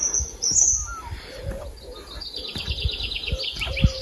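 Garden birds singing faintly: scattered high chirps, then a trill of quickly repeated notes about halfway through. Soft low thumps sound beneath them now and then.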